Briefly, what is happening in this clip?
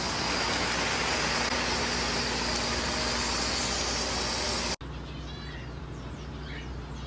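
Artificial rain in an aviary.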